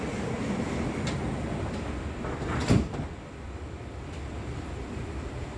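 Sliding passenger doors of an SMRT C151C train closing, shutting with one loud thud about two and a half seconds in; the carriage is a little quieter after.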